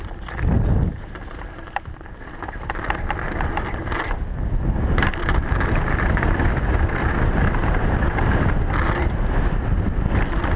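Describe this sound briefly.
Downhill mountain bike descending a dirt trail at speed, heard on a GoPro: wind rushing over the camera's microphone and tyres rolling on dirt, with frequent knocks and rattles from the bike over bumps and rocks.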